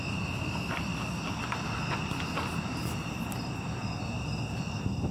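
Crickets trilling steadily in a faint night-time insect chorus, with a few soft clicks.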